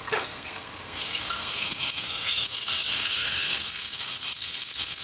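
Pork sizzling loudly and steadily in a hot pan. The sizzle starts suddenly about half a second in, as the meat goes onto the hot surface.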